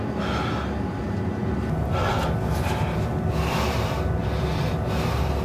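A person breathing hard in quick, noisy breaths, about two a second, starting a little over a second in, over a low steady hum.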